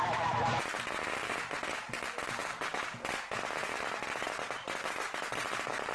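A long string of firecrackers hung from a bamboo pole going off in a rapid, continuous crackle of pops, starting about half a second in.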